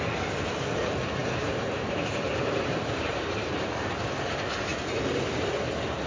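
Railroad cars rolling past on the track, a steady rumble of steel wheels on the rails.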